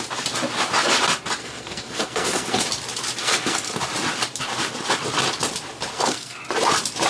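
Nylon backpack fabric and webbing rustling and scraping as a pouch is worked loose and pulled off the pack's MOLLE straps, in short, irregular bursts.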